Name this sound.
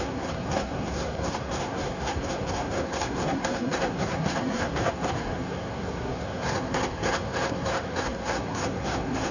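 brush scrubbing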